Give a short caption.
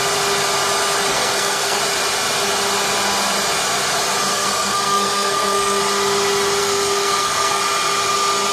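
CNC router spindle carving a wooden column held in a rotary axis, the bit cutting steadily: a loud, even whine over a constant hiss of cutting.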